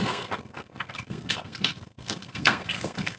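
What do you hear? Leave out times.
Two people eating rice by hand from steel plates: fingers mixing and scooping rice on the plates, with chewing and lip-smacking, heard as a steady stream of small irregular clicks and smacks.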